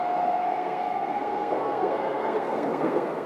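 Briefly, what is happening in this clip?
Running noise heard inside the car of a JR East E233 series electric train (motor car MoHa E233-7415) between stations: a steady rumble of wheels on rail.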